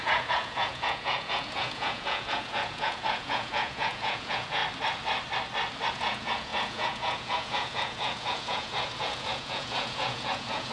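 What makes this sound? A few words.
model train sound decoder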